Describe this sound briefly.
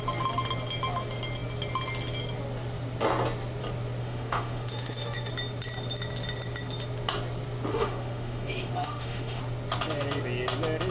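Fried rice sizzling on a hibachi flat-top griddle as the chef works it with metal spatulas, with sharp clicks of spatula on steel. Two stretches of high metallic ringing run over the sizzle.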